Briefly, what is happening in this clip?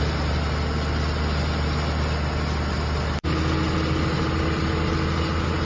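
Bus diesel engine running with road noise, heard from inside the cabin as a steady low drone.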